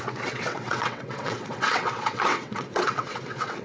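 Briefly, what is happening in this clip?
Irregular light clicks and taps with some rustling, the sound of small objects being handled close to the microphone.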